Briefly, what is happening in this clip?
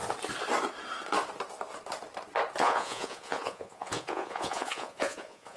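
A camera box and its plastic and cardboard packaging insert being handled and pulled apart: irregular rustling and scraping with scattered sharp clicks and taps.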